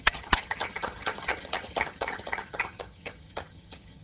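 A small audience applauding: a quick run of separate claps that thins out and stops shortly before the end.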